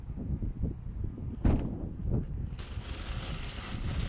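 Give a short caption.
Metal wire shopping cart pushed across an asphalt parking lot.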